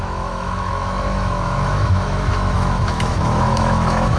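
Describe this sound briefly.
Off-road side-by-side engine running, getting steadily louder.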